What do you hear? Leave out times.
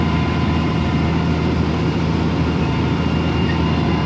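Valtra tractor's diesel engine running steadily under load as it pulls a no-till planter, a constant low drone at an even pitch.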